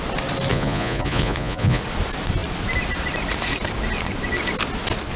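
Scissors snipping strawberry runners, with hands rustling the leaves and handling the plant pots: a scatter of short, irregular clicks and rustles.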